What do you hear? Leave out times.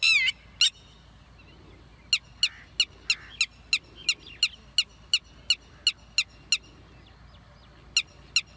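Red-wattled lapwing calling: short, sharp, high notes in quick runs of several, repeating throughout.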